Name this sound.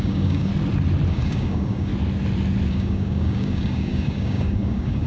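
boat motor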